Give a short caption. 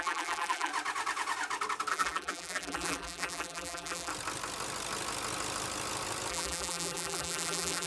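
Ford 7.3L Power Stroke V8 turbo diesel cranking and catching on its first start after rebuilt injectors with new O-rings were fitted.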